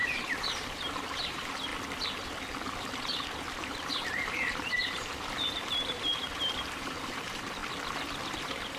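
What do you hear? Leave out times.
River water running steadily over shallow rapids, with birds calling over it.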